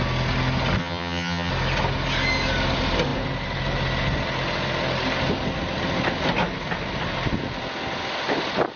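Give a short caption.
A side-loading rubbish truck works its hydraulic grab arm on a wheelie bin. The diesel engine runs steadily under the hydraulic load, with knocks and clunks from the bin and arm, a whine that rises and falls, and air-brake hisses.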